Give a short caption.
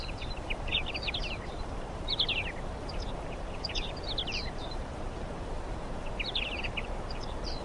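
Small songbirds calling throughout: many short, high chirps and quick downward-sweeping notes. Underneath runs a steady low background rumble.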